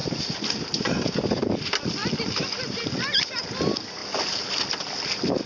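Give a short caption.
Water sloshing and splashing against a small boat's hull in a series of uneven bursts, with wind buffeting the microphone.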